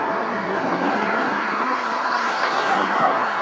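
Electric R/C airplane in flight, its brushless motor spinning a small 5x4.5 propeller with a steady whirring noise.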